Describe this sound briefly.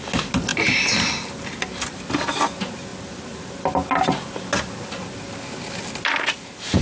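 Small objects being handled and set down close to the microphone: scattered sharp clicks and knocks, a few at a time.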